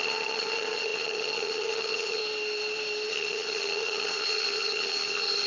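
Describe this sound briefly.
F-15J fighter's twin Pratt & Whitney F100 turbofans running during engine start: a loud, steady high-pitched whine with a lower hum that slowly drops in pitch.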